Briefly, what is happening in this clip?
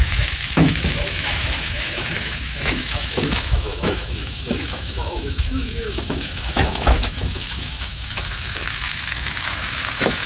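Shredded potatoes frying on a Blackstone flat-top griddle: a steady sizzle.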